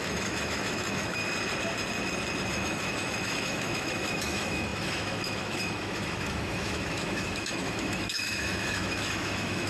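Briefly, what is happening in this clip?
Jar-washing machine running with a steady rattling mechanical noise, water spraying onto upturned glass jars, and the jars clinking sharply now and then as they move along the conveyor.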